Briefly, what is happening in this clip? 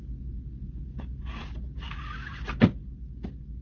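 Cardboard Surface Pro 7 retail box being opened and handled.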